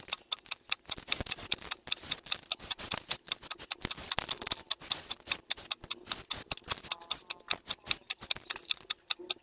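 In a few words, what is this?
spray can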